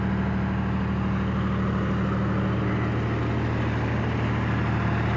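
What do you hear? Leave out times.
New Holland tractor's diesel engine idling steadily.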